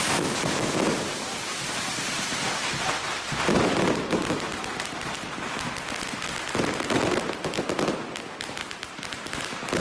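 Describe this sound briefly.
Firecrackers and aerial fireworks going off in a dense, continuous crackle.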